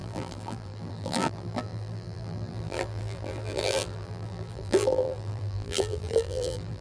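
Fire Maple X2 stove kit being unpacked by hand: the plastic lid pulled off the pot and the gas canister and burner parts lifted out, giving a string of sharp clicks and metal knocks, loudest about six seconds in. A steady low hum lies under it and stops near six seconds.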